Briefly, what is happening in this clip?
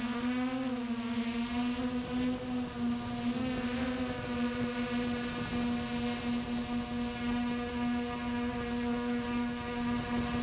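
MJX Bugs 3 quadcopter's brushless motors and propellers, recorded from the GoPro mounted on the drone. A low steady hum comes first.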